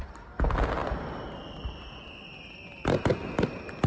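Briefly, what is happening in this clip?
Fireworks display: aerial shells bursting overhead in irregular clusters of sharp bangs.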